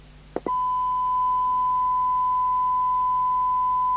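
PNI HP55 CB radio's speaker opening its squelch with a click a little over half a second in, then giving out a steady 1 kHz test tone demodulated from the signal generator's signal. The squelch has just opened at its maximum threshold setting.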